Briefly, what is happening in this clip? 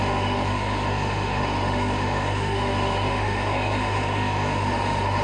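1948 Evinrude Sportsman 1.5 hp two-stroke outboard motor running steadily under way, with a steady high-pitched whine over the engine note and water rushing in the wake.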